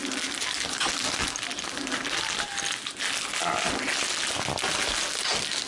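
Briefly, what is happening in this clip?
Plastic mailer bag crinkling and rustling as hands rummage in it.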